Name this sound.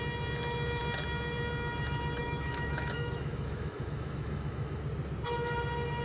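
ship horn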